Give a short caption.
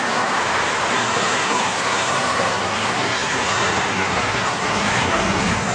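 Steady freeway traffic noise, with tyres on a wet road.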